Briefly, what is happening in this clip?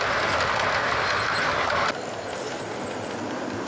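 HO scale model passenger train running on the layout's track: a steady rolling rumble with fine rapid clicking from wheels and motor.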